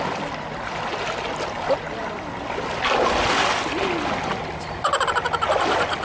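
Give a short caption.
Swimming-pool water sloshing and splashing as a swimmer paddles and kicks.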